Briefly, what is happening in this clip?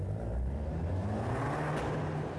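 Fiat 500 Abarth's turbocharged 1.4-litre four-cylinder through a titanium exhaust, revving and pulling away under acceleration, echoing off the walls of a concrete tunnel.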